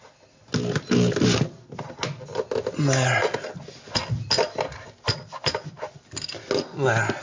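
Indistinct speech in several short stretches, with scattered sharp clicks and light metallic knocks between them.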